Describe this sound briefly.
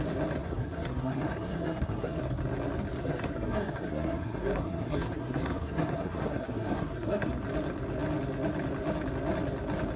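A small electric machine motor running steadily.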